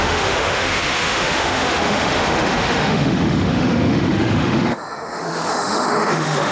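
Steady roar of a jet's engines running at high power on a carrier flight deck. It cuts off abruptly about four and a half seconds in, giving way to quieter aircraft engine noise that swells and fades as a twin-turboprop carrier transport comes in to land.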